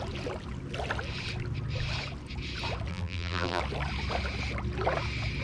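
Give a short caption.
Small waves lapping and gurgling against the rocky shoreline in irregular splashes, over a steady low hum from a distant boat motor.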